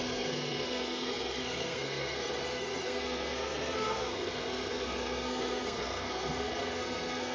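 CNC router spindle running steadily as its bit engraves a curved groove into a board: an even motor whine over the noise of the cut, with no change in pitch.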